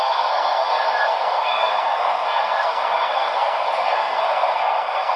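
Model train running on the layout: a steady rushing noise with short, faint squeaky tones coming and going.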